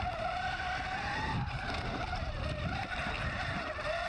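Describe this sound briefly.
Motorised off-road bike ridden fast down a rough dirt trail: its motor note rises and falls with speed over a constant rumble of wind and tyres on dirt.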